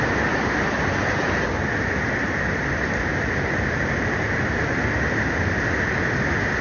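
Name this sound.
rain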